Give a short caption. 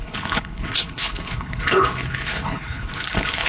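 Clear plastic bags crinkling and rustling as a plastic-wrapped exhaust section is lifted and carried.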